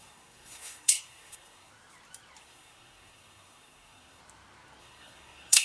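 Cable cutters snipping through bicycle gear cable housing: one sharp snap near the end. About a second in, a short metallic clink with a brief ring.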